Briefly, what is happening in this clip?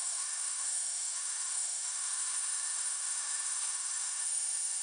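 Drill press driving a twist drill into a metal rod: a steady, high-pitched machine whine with cutting noise.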